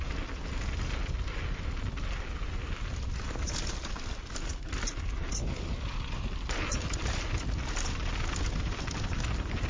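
Wind buffeting the helmet camera's microphone in a steady low rumble, over a mountain bike's knobby tyres rolling fast on a loose dirt and gravel trail. Scattered sharp clicks and rattles from stones and the bike run through it.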